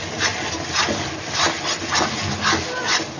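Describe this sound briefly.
Spice masala with mustard paste sizzling as it fries in oil in a kadhai, stirred with repeated irregular scraping strokes of the utensil against the pan.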